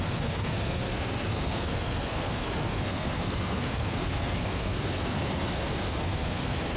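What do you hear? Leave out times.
Steady, unchanging roar of a large waterfall: a constant rush of falling water, even from low to high pitches, dubbed in as a waterfall recording in place of the original sound.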